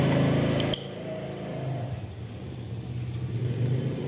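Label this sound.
engine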